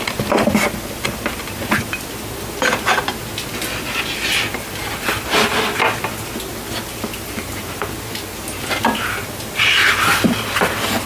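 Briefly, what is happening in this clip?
Scattered clinks, scrapes and taps of pie-making: a metal spoon against a stoneware pie dish and a tin pastry cutter.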